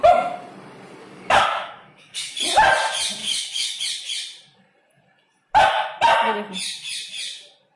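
Beagle puppy barking at a sleeping dog to wake her for play, in short runs of sharp barks with higher, yelping stretches and a brief pause about halfway through.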